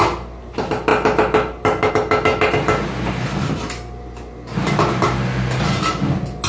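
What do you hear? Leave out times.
Steel mason's trowel clinking, tapping and scraping against hollow ceramic bricks and wet mortar while bricks are laid.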